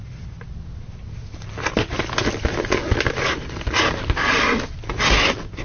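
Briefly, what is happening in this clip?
Clear plastic blister pack being pried apart from its cardboard backing card by hand.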